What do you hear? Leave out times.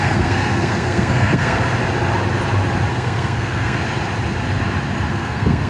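A double-stack intermodal freight train rolls past at track speed behind Union Pacific EMD SD70-series diesel locomotives.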